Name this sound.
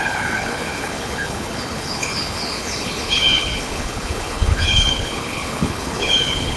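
mourning dove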